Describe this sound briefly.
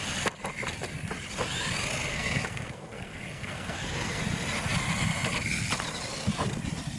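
Radio-controlled monster trucks racing on a dirt course: their motors whine, rising and falling with the throttle, over tyre noise on the dirt, with a few sharp knocks as they hit the ramps and bumps.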